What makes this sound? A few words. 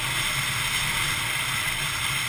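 dirt bike engine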